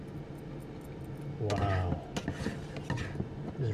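A rice paddle clacking against a plate and pot as rice is scooped and served: two sharp clacks a little over a second apart, with lighter taps between, over quiet room tone.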